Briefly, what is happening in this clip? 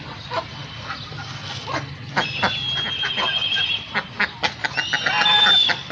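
Domestic geese and ducks feeding on grain scattered on concrete.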